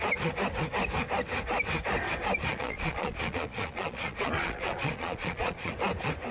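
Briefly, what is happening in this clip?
Hand saw with a red handle cutting through a dry, dead log.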